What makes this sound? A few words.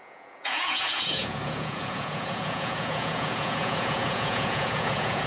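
diesel engine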